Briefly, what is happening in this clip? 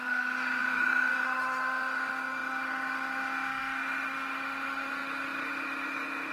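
Muller-type magnet motor running under its pulsed driver coils, a steady hum made of several fixed tones.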